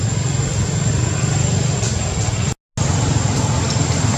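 Steady low rumble of vehicle traffic, with a thin high whine held above it. The sound cuts out completely for a moment just under three seconds in.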